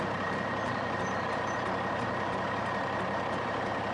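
Steady truck engine sound running evenly, with a thin high whine held throughout.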